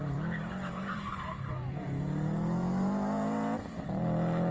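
Subaru Impreza WRX STI's turbocharged flat-four engine revving hard through a cone slalom, with tyres squealing on concrete. The revs climb steadily, dip briefly near the end, pick up again and then drop off sharply.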